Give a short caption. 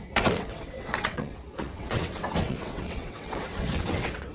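Rustling and knocking as packaged items are handled and moved about.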